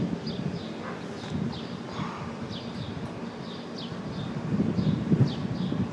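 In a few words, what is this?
bird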